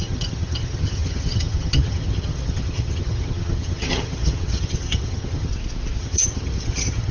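Small metal engine valve parts being handled by gloved hands: faint clinks and taps, with one sharp click a little under six and a half seconds in.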